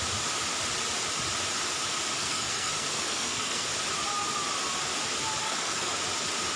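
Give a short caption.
Waterfall pouring down rock into a pool: a steady rush of falling water.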